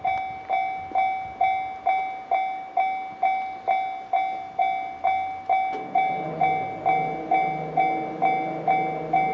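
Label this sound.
crossing bell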